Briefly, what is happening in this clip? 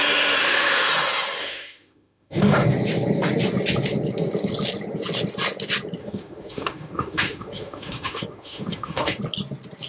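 Electric hand mixer running in a mixing bowl in short stretches.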